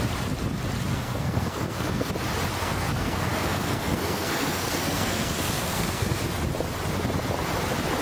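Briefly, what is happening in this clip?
Wind buffeting the microphone over a steady rush of water, with the low, steady engine hum of a passing high-speed passenger catamaran ferry.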